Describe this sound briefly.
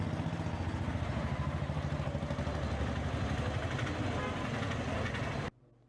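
Street traffic at a busy junction: the engines of auto-rickshaws, motorcycles and cars running and passing close by.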